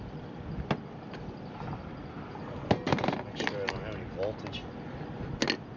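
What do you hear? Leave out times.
Wind buffeting the microphone, with a run of sharp clicks and knocks from hands and tools working on the wiring in a condenser unit's electrical compartment.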